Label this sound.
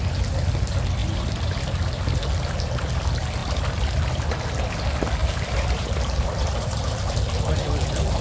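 fountain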